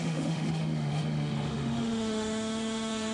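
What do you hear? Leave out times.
Turbocharged IH 436 straight-six diesel of a Pro Stock pulling tractor running hard under load as it completes a full-distance pull.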